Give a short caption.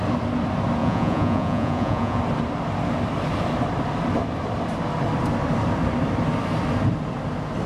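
Running noise inside an Alstom NS-93 rubber-tyred metro train in motion: a steady rumble with a constant hum underneath.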